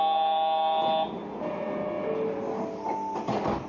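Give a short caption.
Yurikamome train standing at a station.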